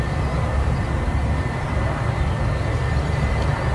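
Airbus A320 jet airliner rolling out on the runway after landing, its engines giving a steady low rumble with a faint thin whine above it.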